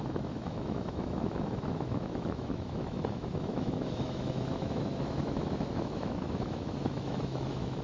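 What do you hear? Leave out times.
Wind rushing over an action camera's microphone on a BMW K1300S motorcycle at road speed, with the bike's inline-four engine running steadily underneath.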